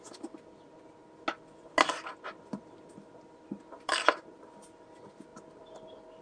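A metal spatula clinking and scraping against a cake board and dishes while cream is spread on the sponge layers: a few light clicks and two louder scrapes about two seconds apart, over a faint steady hum.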